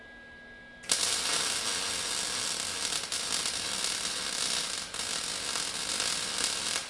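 Wire-feed welding arc crackling and sizzling steadily as a weld bead is run. It starts abruptly about a second in and stops near the end.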